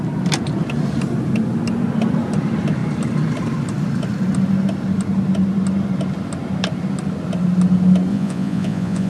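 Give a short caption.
Car engine and road noise heard inside a car as it slows and settles to idle in stopped traffic.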